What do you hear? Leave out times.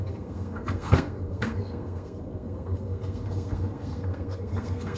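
Dog working a Trixie Flower Tower, a plastic spinning treat puzzle: scattered clicks and knocks as the plastic spinners are nosed around on their base.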